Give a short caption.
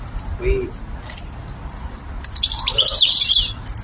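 Small songbird singing.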